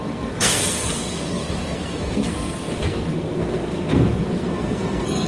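Sanyo Electric Railway train's pneumatic doors closing: a sudden sharp hiss of air about half a second in that fades over a second, then a thud about four seconds in, over the steady hum of the stopped train.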